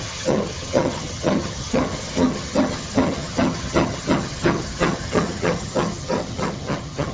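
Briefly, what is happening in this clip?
LB&SCR 'Terrier' 0-6-0 tank locomotive starting away.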